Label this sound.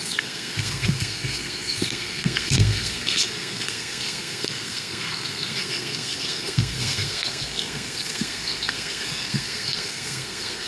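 birds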